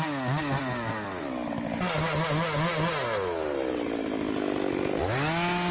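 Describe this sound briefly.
Stihl MS 382 two-stroke chainsaw cutting through felled tree trunks. The engine revs up and drops back again and again as the throttle is opened and eased between cuts, with long steady stretches at full throttle while the chain is in the wood.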